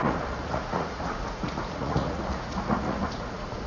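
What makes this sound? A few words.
thunder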